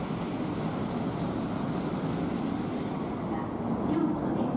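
Steady rushing noise of a Shinkansen train, even throughout with no clear rise or fall.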